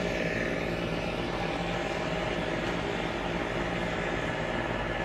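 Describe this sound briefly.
A boat engine drones steadily, with a constant hum and no change in pitch or level, heard from on board a moving houseboat.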